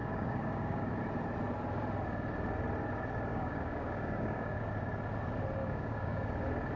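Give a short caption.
Yamaha Kodiak 450 ATV's single-cylinder engine running steadily at low trail speed, heard close up from the handlebars, with a thin steady high whine over the engine note.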